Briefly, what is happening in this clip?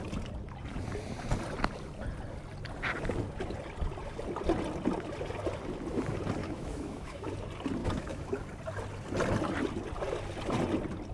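Small waves lapping and slapping against a fishing boat's hull in irregular swells.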